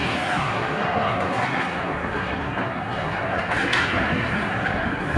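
Ice hockey game sounds in a rink: skates scraping on the ice, with a few sharp clacks of sticks and puck and a thud near the end.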